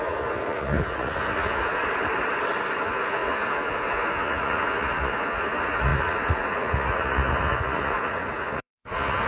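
Fire Maple gas canister stove lit with a click and burning at full flame, a loud steady hiss as it heats a pot of water towards the boil. The sound breaks off for a moment near the end.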